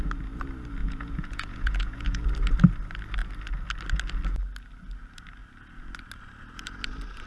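Honda CBR600F inline-four engine running at low speed over rough gravel, its note rising and falling as the throttle is worked, with low wind rumble on the helmet microphone and many scattered sharp clicks. It all drops quieter about four and a half seconds in.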